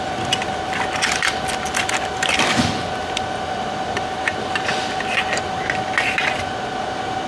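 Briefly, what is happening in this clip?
Scattered light clicks, taps and rattles of plastic and metal as a laptop hard drive caddy is unscrewed with a small screwdriver, pried open and the 2.5-inch drive lifted out.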